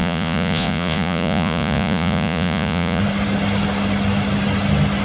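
Steady low hum over an even hiss, with two faint light clicks about half a second in from small steel mirror-riser bolts knocking together in the hands.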